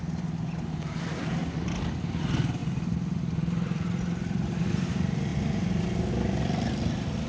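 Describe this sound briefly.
Steady drone of a Suzuki Mehran's small three-cylinder engine and road noise, heard from inside the cabin while driving in slow city traffic.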